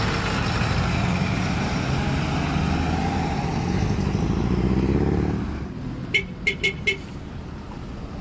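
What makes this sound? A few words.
bus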